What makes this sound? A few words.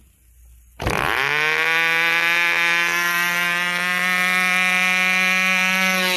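model airplane engine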